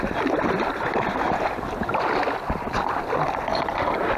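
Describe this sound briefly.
Hooked jack pike thrashing and splashing at the surface close to the bank while it is played on the rod, in irregular splashes.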